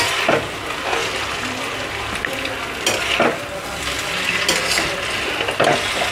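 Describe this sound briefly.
Noodles being stir-fried in a metal kadai: a steady sizzle, broken by scattered sharp clicks and scrapes of a metal spatula against the pan as the noodles are tossed.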